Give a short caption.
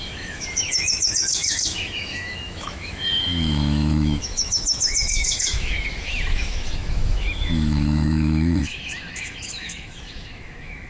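Birds chirping and trilling.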